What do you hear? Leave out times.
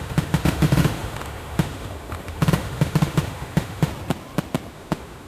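Aerial firework shells bursting: a rapid string of sharp bangs that comes in several quick clusters, with short lulls between them.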